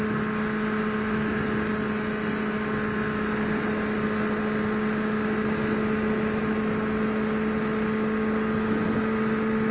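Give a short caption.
2003 Honda CBR600RR's inline-four engine holding a steady hum at constant cruising speed, with wind rushing over the helmet camera's microphone.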